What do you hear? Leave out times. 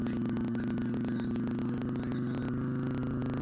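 A person humming one long, steady low note close to the microphone, with a crackling, buzzy edge.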